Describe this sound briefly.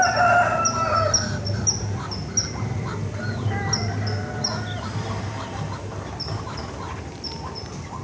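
Bird calls.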